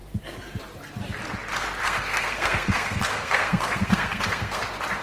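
Audience applauding: the clapping starts about half a second in, swells to a full round, then begins to ease off near the end.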